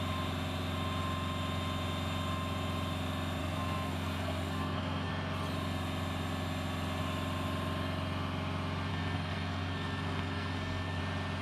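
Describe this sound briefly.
The Detroit Diesel 8V92 two-stroke V8 of a 1984 Oshkosh M977 HEMTT truck running steadily at idle while its hydraulic crane boom is retracted and swung in, with a steady whine above the engine.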